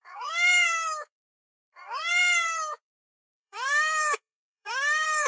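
Domestic cat meowing four times: two drawn-out meows, then two shorter ones, with silence between each.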